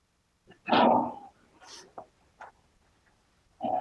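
Video-call audio cutting out on an intermittent internet connection: dead silence broken by one short garbled burst about a second in, a few faint blips, and another brief fragment near the end.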